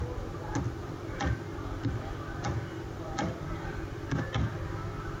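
About eight faint, sharp clicks, most about two-thirds of a second apart and the last two close together, over a low room hum.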